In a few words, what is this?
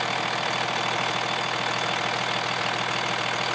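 diesel engine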